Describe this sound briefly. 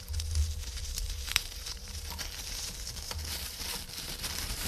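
Plastic postal mailer and bubble wrap being torn and cut open, a continuous crinkling and tearing of plastic with scattered small clicks.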